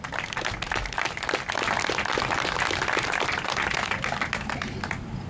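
A group of people applauding, a dense run of hand claps that dies away near the end.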